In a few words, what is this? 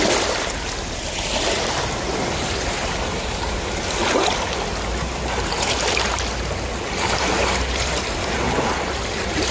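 boat wake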